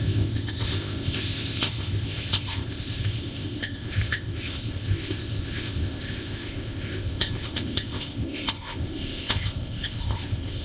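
Sliced pork belly sizzling in hot oil in a large wok, with a metal spatula clinking and scraping against the pan about eight times as it is stir-fried.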